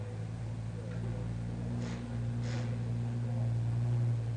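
Steady low engine drone with a few steady overtones, the upper ones shifting about a second in. Two short scuffs about two seconds in.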